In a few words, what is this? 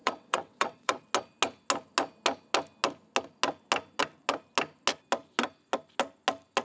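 chisel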